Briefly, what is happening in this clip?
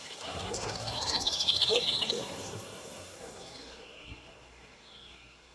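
Wild birds calling over a background hiss.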